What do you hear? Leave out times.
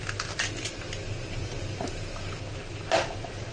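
Kitchen knife slicing a green bell pepper on a plastic cutting board.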